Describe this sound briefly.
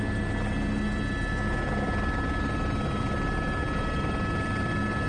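Airbus H125 (AS350 B3) helicopter heard from inside the cockpit in flight: turbine and main rotor running steadily, a loud, even drone with a steady high whine over it.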